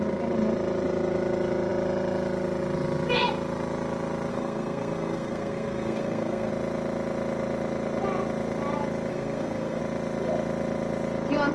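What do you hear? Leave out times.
Small airbrush compressor running with a steady hum while the airbrush sprays tattoo paint through a stencil onto skin.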